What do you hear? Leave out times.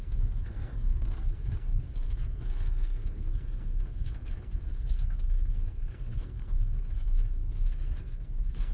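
Camper van driving on a dirt and gravel track, heard from inside the cab: a low, steady rumble of engine and tyres.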